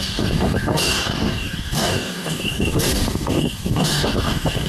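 Several chyabrung, the Kirati double-headed barrel drums, beaten together in a fast dance rhythm. A pair of hand cymbals clashes on the main beat about once a second, each clash ringing on briefly.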